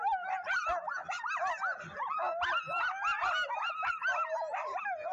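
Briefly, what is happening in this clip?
A pack of sled dogs barking and yelping all at once, a continuous chorus of many overlapping calls.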